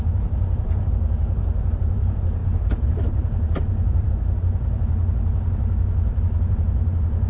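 Side-by-side UTV engine running steadily with a low rumble, heard from the driver's seat, with a few light clicks about halfway through.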